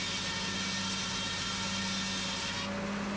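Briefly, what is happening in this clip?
Belt-driven circular sawmill running with a steady hum.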